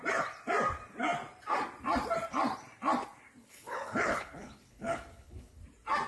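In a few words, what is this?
dog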